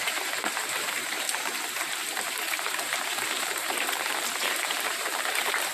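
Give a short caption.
Light rain falling on a wet paved street: a steady soft hiss with scattered sharp drips ticking and splashing.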